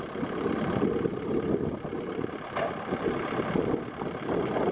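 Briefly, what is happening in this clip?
A tractor's six-cylinder turbo diesel engine running near idle, its sound shifting and dipping briefly several times.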